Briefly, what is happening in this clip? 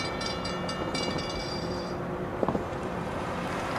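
Railroad grade-crossing warning bell ringing rapidly.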